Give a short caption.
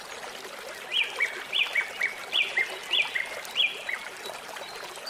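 A bird chirping faintly in short falling notes, in three bouts. Under it, a soft hiss from thick pudding mixture pouring out of a saucepan into aluminium molds.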